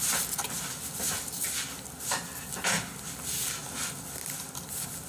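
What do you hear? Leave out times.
Black disposable glove being pulled and worked onto a hand: faint rustling and small scattered clicks of the thin glove material.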